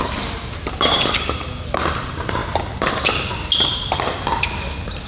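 Pickleball rally: sharp pops of paddles striking the plastic ball and the ball bouncing on the court, about one a second, with short sneaker squeaks on the court surface.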